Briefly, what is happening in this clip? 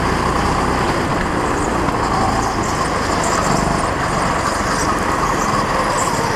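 Go-kart's small petrol engine running loud and steady at racing speed, recorded onboard, its pitch rising and falling as the kart goes through the corners.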